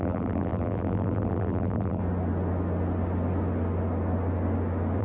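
Steady cabin noise of an aircraft in flight: an even rushing with a constant low engine hum.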